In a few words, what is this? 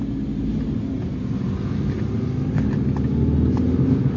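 car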